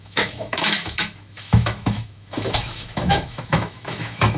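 Plastic measuring scoop scraping and clacking against a plastic tub as flour is scooped out, an irregular run of sharp scrapes and knocks; near the end the tub's plastic lid is handled and put back on.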